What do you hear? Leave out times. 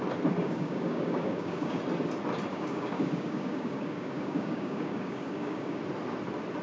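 Running sound of a Fukuoka City Subway 1000N series train, heard inside the car: a steady rumble of wheels on rail, with a few faint clicks.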